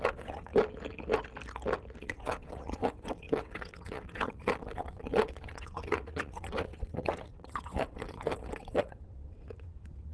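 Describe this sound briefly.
Close-miked chewing of enoki mushrooms in a sticky spicy black bean sauce.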